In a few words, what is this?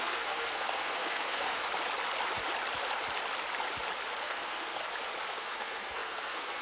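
water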